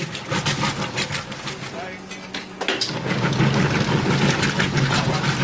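Whirlpool Ultimate Care II top-load washer agitating a load in water: a steady motor hum with water churning and sloshing as the agitator and auger work the clothes. It is running the way it should, its agitator cam dogs newly replaced. A single sharp click sounds about halfway through.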